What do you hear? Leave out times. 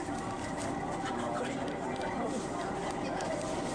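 Many passengers chattering at once inside a train car, over the steady running noise of the railcar.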